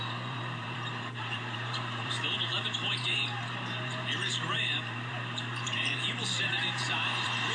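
Basketball game broadcast playing faintly in the background: a commentator talking over arena sound, with a steady low hum underneath.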